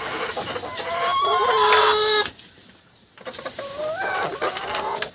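Sasso laying hens clucking, short rising and falling calls from several birds, with the sound dropping out for about a second halfway through.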